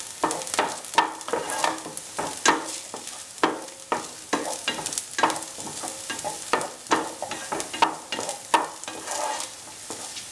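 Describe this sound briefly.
A spatula stirring sliced onions, shallots and garlic being sautéed in a little oil in a pan.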